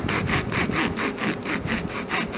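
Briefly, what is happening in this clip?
Dovetail saw cutting the angled tail cheeks into a wooden board by hand.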